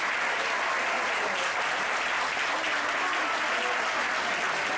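Audience applauding steadily, with some voices talking through the clapping.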